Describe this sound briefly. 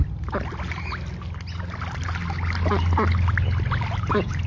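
White domestic ducks bathing in a plastic kiddie pool: water sloshing, with many short splashes as they dunk their heads and flap, and occasional quacks.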